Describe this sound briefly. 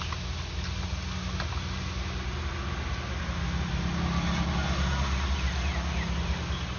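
Steady low mechanical hum, like an engine running, with faint small clicks over it.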